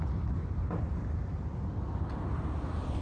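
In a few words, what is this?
ambient rumble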